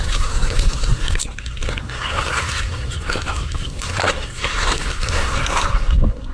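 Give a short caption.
A spinning rod and reel being handled.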